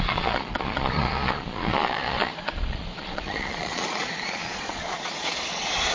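DEERC 9300 1:18-scale electric RC truck running: a small motor whining over a steady rattle of tyres and chassis on the ground, with scattered clicks and knocks.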